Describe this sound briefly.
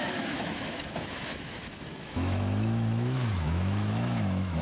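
Modified off-road trial 4x4 engines revving hard on a steep climb, the revs rising and falling again and again.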